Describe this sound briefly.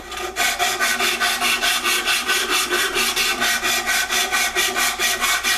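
Handsaw sawing lengthwise down into the top of an oak axe handle, cutting the kerf for the wedge.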